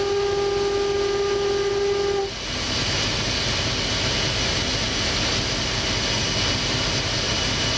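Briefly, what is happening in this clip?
CFR 060-DA diesel-electric locomotive's Sulzer diesel engine running with the wheels rolling over the track, heard from the cab.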